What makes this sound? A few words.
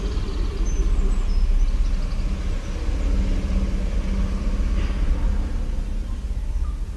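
birds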